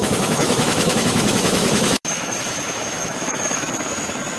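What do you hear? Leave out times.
Military helicopters' rotors and turbine engines running, with a steady high turbine whine over the rotor noise.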